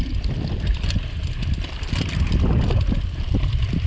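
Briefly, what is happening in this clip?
Mountain bike running downhill over rough trail, with frequent knocks and rattles and heavy wind rumble on the microphone.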